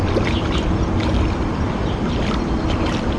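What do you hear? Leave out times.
Shallow river water running steadily, with scattered small splashes and ticks as a hooked fish thrashes at the surface while being played on a long pole rod. A steady low hum runs underneath.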